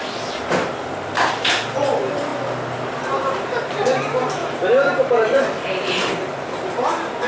Using my Olympus LS-10 I captured the sounds from inside this small restaurant. I was on holiday and ended up eating here often because of their amazing Burrito's. Also the owners were very happy and friendly which made the place feel homely.
18 December, 14:00